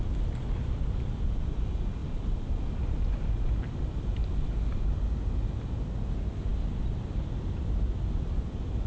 Montreal: 4500 Ch. Queen Mary - 4500 Ch. Queen Mary
equipment used: Olympus LS-10 w/ Soundman OKM II Binaural Mic
Late night recording on Queen Mary across from the Hôpital des Anciens Combattant...lots of wind and small sounds contrasted by the seldom sounds of motor vehicles.
Montreal, QC, Canada